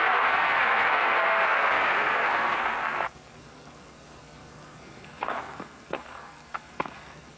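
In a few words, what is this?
applause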